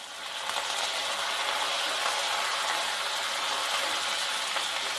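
Small shallots and freshly added curry leaves sizzling and crackling in hot oil in a pan as they are stirred. The crackle swells over about the first second, as the leaves hit the oil, then holds steady.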